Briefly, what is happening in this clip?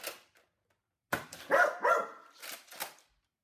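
A dog barking in three short bursts.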